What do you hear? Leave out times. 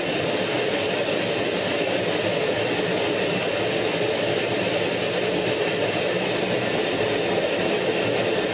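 MiG-15 jet fighter's centrifugal-flow turbojet running steadily in cruise flight, heard from inside the cockpit as an even rush of engine and air noise with a thin, steady high whine over it.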